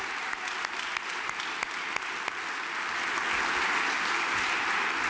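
Audience applauding: individual sharp claps stand out in the first couple of seconds, then the clapping grows fuller and louder.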